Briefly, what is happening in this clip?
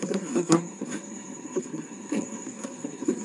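Screwdriver working the reverse-threaded coupling nut tight on a mixer grinder's motor shaft: scattered taps, clicks and scrapes of metal on the plastic coupling.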